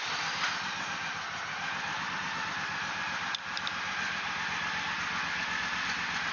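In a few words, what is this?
motorcycle engine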